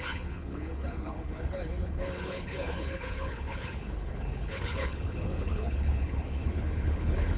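Bus engine rumble heard from inside the cabin, with vehicle horns honking in a traffic jam: a short honk at the start, a long one from about one and a half to three and a half seconds in, and another short one about four and a half seconds in.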